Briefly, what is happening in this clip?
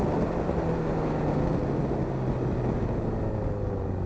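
Motorcycle engine under way with heavy wind rush.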